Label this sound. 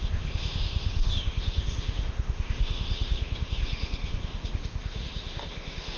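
birds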